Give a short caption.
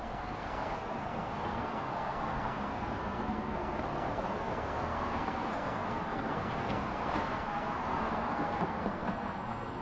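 Road traffic.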